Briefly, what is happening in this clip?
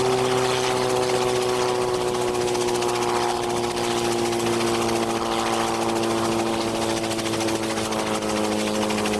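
Small helicopter hovering low over the ground: a steady engine-and-rotor drone whose pitch slowly sinks.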